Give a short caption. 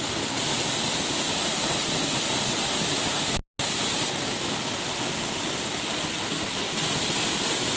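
A thin waterfall splashing into a shallow rock pool: a steady, unbroken rush of falling water.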